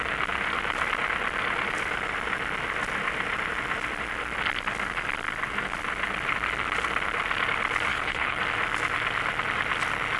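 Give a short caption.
Light aircraft's piston engine and propeller running steadily at low power as the plane rolls along the runway after landing, heard inside the cockpit as an even drone.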